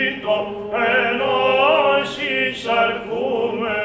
Heybeli Island, Istanbul - Vespers in the chappel of the theological school Chalki